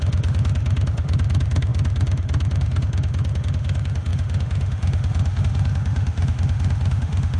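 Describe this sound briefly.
A 2002 Harley-Davidson Sportster 883R's air-cooled 883 cc V-twin idling steadily through aftermarket short shot exhaust pipes.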